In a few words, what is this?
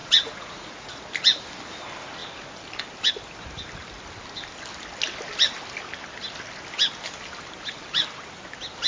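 bird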